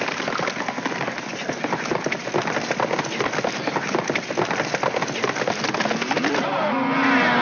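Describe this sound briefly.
A herd of cattle being driven, many animals lowing and mooing over one another.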